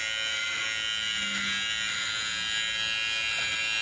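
Electric hair clippers buzzing steadily and faintly while shaving a man's head.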